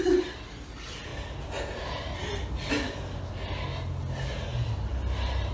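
Hard breathing of two women doing kettlebell swings, with short forceful breaths, the clearest just after the start, about two and a half seconds in and near the end.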